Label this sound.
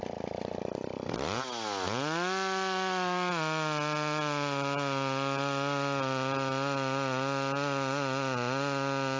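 chainsaw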